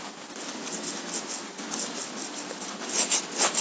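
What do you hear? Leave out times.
A finger or stylus rubbing quickly across a tablet touchscreen while erasing handwriting.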